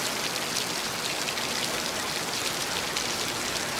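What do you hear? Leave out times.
Heavy rain falling steadily, a dense even hiss of drops on the ground and surfaces.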